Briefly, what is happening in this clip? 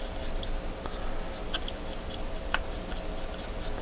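Cotton swab scrubbing flux residue off a circuit board: light scratchy rubbing with scattered small ticks, over a faint steady hum.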